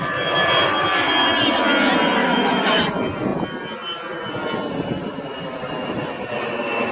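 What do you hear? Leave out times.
Twin-engine jet airliners climbing out overhead after takeoff.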